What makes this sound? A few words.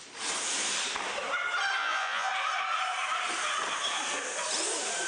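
RC truck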